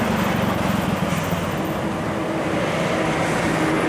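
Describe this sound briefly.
Road traffic passing on a highway.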